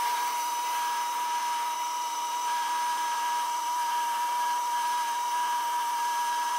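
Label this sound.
wood lathe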